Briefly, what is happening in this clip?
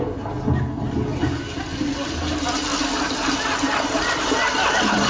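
High-level toilet cistern flushed by its pull chain.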